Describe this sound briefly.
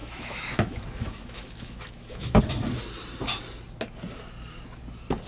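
Handling noises on a table as card supplies and a box are moved about: several knocks and rustles.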